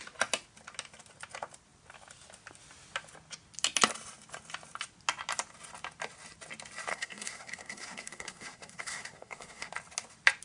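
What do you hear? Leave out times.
Ratchet wrench and socket clicking in irregular runs as the bolts of a 42RE transmission's oil pan are run down and tightened, with a few single sharper clicks and light metal taps.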